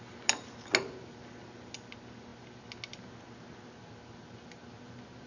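Light metallic clicks and taps from a telescoping gauge being worked in and drawn out of a freshly bored motor end bell, two sharper clicks about half a second in, then a few faint ticks, over a faint steady hum with the lathe stopped.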